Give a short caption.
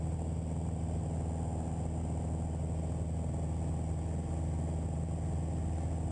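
Steady drone of a Piper PA-28-181 Archer's four-cylinder Lycoming O-360 engine and propeller, heard inside the cabin at a cruise power setting of about 2300 rpm.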